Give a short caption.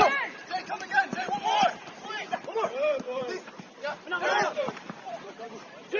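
Footballers shouting and calling to one another across an outdoor pitch.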